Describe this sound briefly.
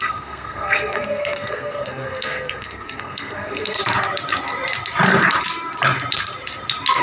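Scattered clinks and knocks of metal kitchenware, with a thin steady tone in the background.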